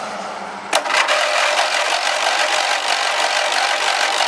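Electric starter cranking a Briggs & Stratton garden tractor engine, which turns over steadily without firing because it has no spark. The cranking starts with a sharp click about a second in.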